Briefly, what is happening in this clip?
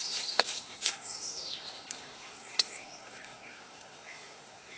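Small birds chirping in the background.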